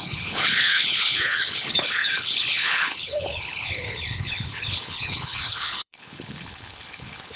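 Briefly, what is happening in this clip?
Banana-leaf-wrapped fish sizzling in coconut oil on a hot iron dosa griddle over a wood fire, a steady hiss with some knocks from the spatula.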